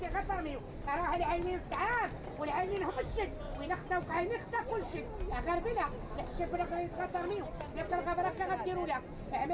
a woman sits on the ground, with a little wooden box and an old magazin, and talks very fast and intense and without a break.
(Sony D50, DPA4060)
Marrakesh, Morocco, 26 February 2014, 16:25